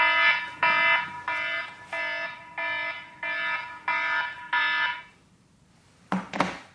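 A wake-up alarm beeping at a steady pace: about eight ringing tones, roughly two-thirds of a second apart. It stops a little past halfway, and two brief noises follow near the end.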